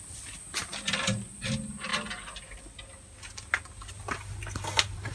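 Handling noise from a handheld camera: faint, scattered clicks and light taps over a steady low hum.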